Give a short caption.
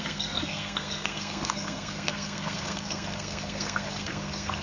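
Fish-pond ambience: water trickling under a steady low hum.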